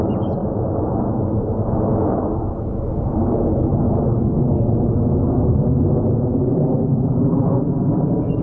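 Blue Angels F/A-18 Hornet jets flying overhead in a four-ship formation: a dense, steady jet-engine rumble, briefly dipping about two and a half seconds in.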